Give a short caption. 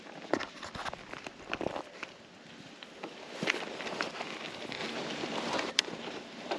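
Mountain bike ridden on a rough, gritty road.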